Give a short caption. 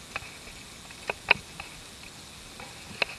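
Scattered light clicks and taps from gloved hands handling a fishing rod and baitcasting reel, over a faint steady hiss.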